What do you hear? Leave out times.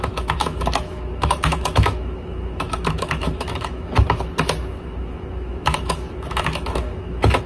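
Fast typing on a backlit computer keyboard: a steady, uneven stream of key clicks, over a faint steady hum.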